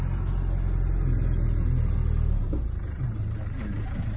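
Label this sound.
vehicle engine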